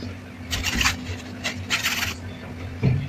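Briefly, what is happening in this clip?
Bristles of a flat paintbrush scratching across canvas as acrylic paint is laid on in dry, streaky strokes.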